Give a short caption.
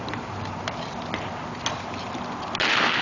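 Five revolver shots with blank loads, fired from horseback at balloon targets in cowboy mounted shooting.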